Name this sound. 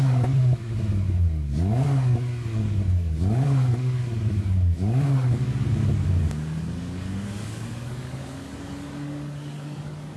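car exhaust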